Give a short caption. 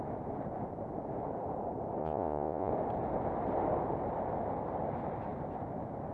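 Wind rushing over the camera microphone of a paraglider in flight: a loud, steady, deep rumble of wind noise.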